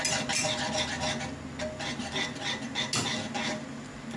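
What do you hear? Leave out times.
Small wire whisk stirring in a small enamel saucepan, with light metal taps and scrapes against the pan, as nappage glaze and glucose syrup melt for a nougat.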